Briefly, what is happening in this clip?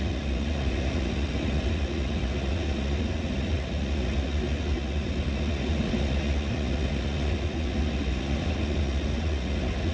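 A-10 Thunderbolt II's twin TF34 turbofan engines and rushing air, heard inside the cockpit in low-level flight: a steady rumble with faint steady whining tones.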